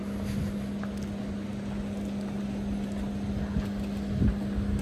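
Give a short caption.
Steady air-conditioning hum: a constant low droning tone over a low rumble, with a few faint clicks.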